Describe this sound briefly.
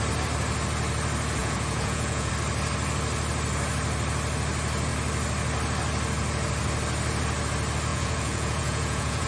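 Hydraulic power unit of a vehicle-shell baler running steadily, a low machine hum like an idling engine.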